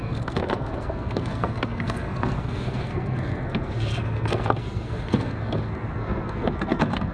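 Scattered clicks and knocks of handling in a plastic kayak as a freshly caught largemouth bass is held up and moved about, over a steady low hum.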